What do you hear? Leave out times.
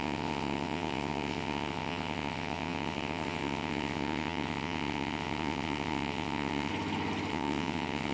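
Small 8-horsepower diesel engine powering the baler's hydraulic pump, running steadily.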